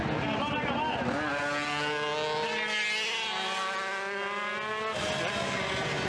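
A motorcycle accelerating hard past at close range. Its engine note climbs, then falls as it goes by and away, and cuts off abruptly about four and a half seconds in. Crowd chatter fills the rest.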